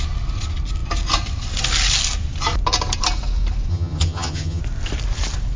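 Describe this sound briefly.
Ratchet wrench clicking as it turns the bolt of a pipe expander inside a stainless exhaust pipe end.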